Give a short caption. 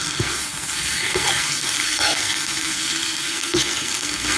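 Sardine and carrot lumpia filling sizzling in a wide metal pan while a metal spatula stirs it, scraping and knocking against the pan now and then over a steady hiss of frying.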